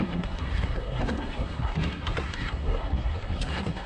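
Outboard engine idling under wind buffeting the microphone, with a few short knocks and clicks scattered through.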